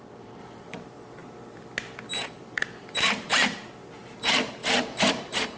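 Compact cordless driver driving screws into the side of a wooden cabinet, running in short trigger bursts, about seven in the second half, after a few light clicks early on.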